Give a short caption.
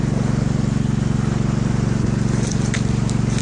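A small engine running steadily at a constant speed, with a few sharp clicks.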